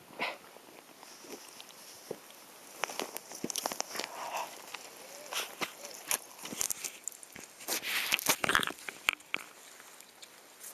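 Someone biting into and chewing an egg-and-ham sandwich close to the microphone, amid irregular clicks, crackles and rustles from the camera being handled.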